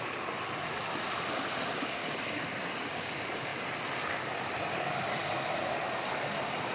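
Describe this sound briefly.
Water rushing steadily, as of a mountain stream or falls.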